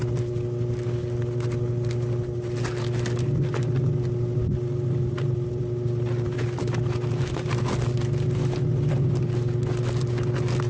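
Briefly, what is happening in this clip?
Woven plastic rice sack rustling and crinkling as it is handled, with a nylon rope being threaded through its hem, giving scattered clicks and taps.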